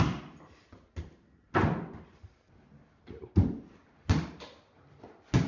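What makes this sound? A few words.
basketball hoop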